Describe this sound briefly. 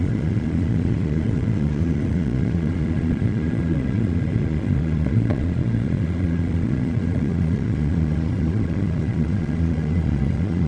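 Aeroplane cabin noise in flight: a steady, loud low rumble of engines and rushing air, with a few faint steady tones above it.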